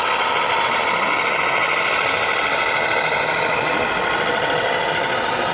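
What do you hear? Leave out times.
Steady truck engine sound from a radio-controlled Mercedes-Benz Actros scale model truck driving.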